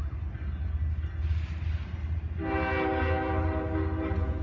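Train horn sounding one held blast of about two seconds, beginning a little past the middle, over a steady low rumble.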